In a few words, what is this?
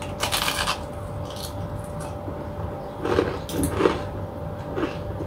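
cookie chewing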